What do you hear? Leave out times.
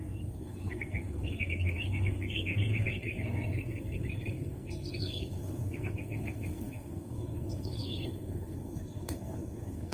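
Birds chirping faintly in short rapid trills, with a couple of falling calls, over a low background hum.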